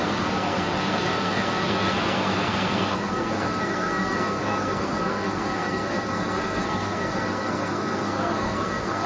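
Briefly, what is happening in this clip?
Airfield ambience: steady distant aircraft engine noise with a constant low hum and faint high whine.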